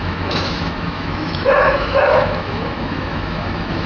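A dog barking twice in quick succession, a little under two seconds in, over a steady low background rumble.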